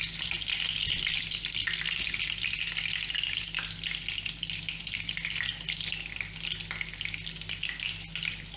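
Chopped-chicken fritters sizzling and crackling steadily in hot oil in a frying pan. They are turned with a silicone spatula and a fork, which add scattered clicks and scrapes against the pan.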